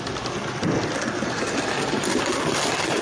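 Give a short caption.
Model train running past close by.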